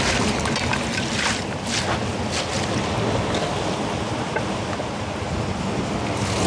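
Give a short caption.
Sea surf and wind buffeting the microphone, a steady rushing noise, with a few sharp clicks scattered through.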